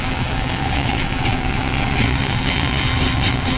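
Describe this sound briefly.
SAME Silver 90 tractor's diesel engine running steadily, heard from inside the cab while it pushes snow with a front plough blade.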